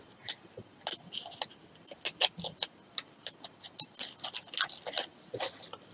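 Irregular small clicks and taps with a little rustling as card-making materials are handled.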